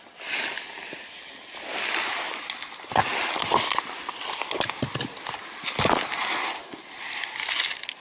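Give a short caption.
Packaging being crinkled and handled, an irregular crackling with many sharp clicks.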